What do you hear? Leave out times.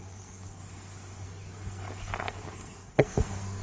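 Honeybees buzzing as they forage among shrub blossoms.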